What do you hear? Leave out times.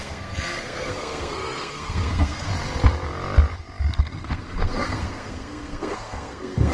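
Dirt bike engine revving hard, its pitch repeatedly rising and falling as the rider races over rough dirt, with scattered knocks and thumps from the bumps. The bike's shifter is stuck in fourth gear, so the revs swing up and down without any gear changes.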